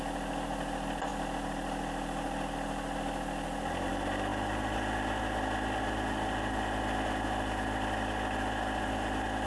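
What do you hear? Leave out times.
John Deere 1025R compact tractor's three-cylinder diesel engine running steadily at a distance.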